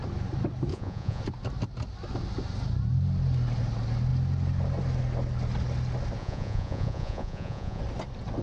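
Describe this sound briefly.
Suzuki SJ-series soft-top 4x4's engine running under load as it wades through a shallow river.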